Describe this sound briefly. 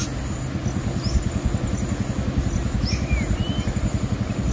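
Scattered short bird chirps over a steady low rumble, such as an idling engine or wind.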